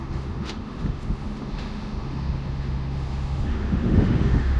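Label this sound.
diesel engine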